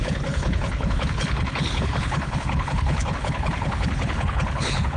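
Wind buffeting the microphone: an uneven low rumble, with a few faint brief hisses about three times.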